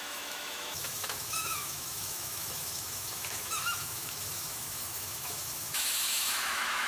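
Robot vacuum cleaner running with a low hum and two faint short chirps. About two-thirds of the way in, a vacuum cleaner hose nozzle sucking at a long-haired cat's fur starts up: a loud, steady hiss, the loudest sound here.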